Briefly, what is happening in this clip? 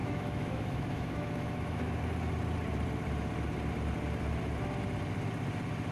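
A boat's engine running steadily at an even level, with most of its sound low down.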